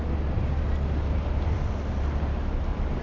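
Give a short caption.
Steady rush of wind on the microphone mixed with sea surf, with a constant low rumble.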